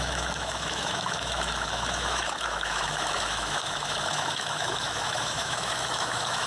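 Steady running and trickling water from a steaming hot-spring pool.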